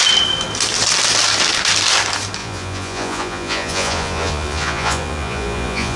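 Bible pages being turned and leafed through: a run of paper rustles and flips for the first two and a half seconds, then softer, occasional rustles.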